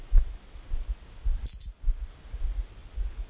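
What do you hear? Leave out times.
Footsteps of a person walking through dry grass.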